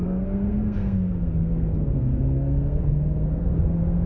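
Nissan Pulsar GTI-R's turbocharged SR20DET four-cylinder, heard from inside the cabin while driving: the engine note climbs to a peak about a second in, eases back and holds steady, then starts rising again near the end.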